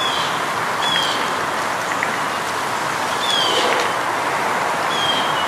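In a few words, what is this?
bird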